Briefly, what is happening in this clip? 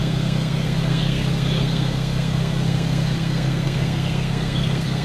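Stock exhaust of a 2015 Infiniti Q70's 3.7 V6 at idle, a steady low hum from the twin tailpipes.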